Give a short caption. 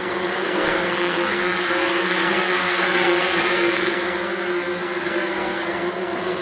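DJI F550 hexacopter's six motors and propellers buzzing steadily in a hover, the pitch wavering slightly as the motors adjust. A thin, steady high whine runs above the buzz.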